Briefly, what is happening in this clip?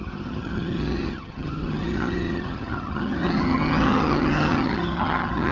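Off-road motorcycle engine running under a varying throttle on a dirt trail.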